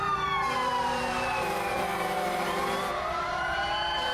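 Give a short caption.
Several fire truck sirens wailing at once, their pitches rising and falling out of step with each other.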